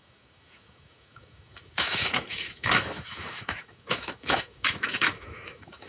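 Paper inserts being handled: an irregular run of rustles and crinkles that starts about one and a half seconds in.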